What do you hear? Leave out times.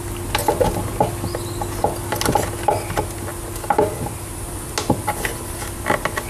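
Hard plastic housing parts of a coffee maker being handled and fitted together: scattered irregular clicks and knocks.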